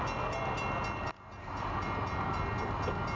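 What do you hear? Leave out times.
Railroad grade-crossing warning bell ringing in a rapid, even rhythm, with a low rumble underneath.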